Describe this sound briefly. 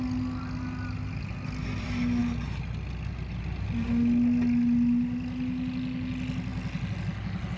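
Small pulling tractor's engine running under load while hitched to a pulling sled, its note swelling to a strong steady pitch and dropping back several times.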